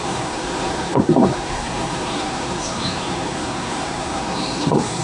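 Small glass jar and its metal lid knocking against each other and the table: two quick clinks a little over half a second in and one more near the end as the lid goes back on. Faint birdsong chirps behind.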